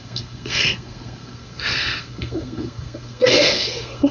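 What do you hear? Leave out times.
A woman breathing hard while doing push-ups, with audible breaths in and out.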